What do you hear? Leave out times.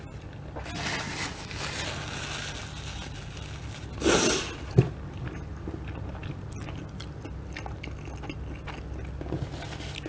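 A person eating a plate of spicy instant noodles.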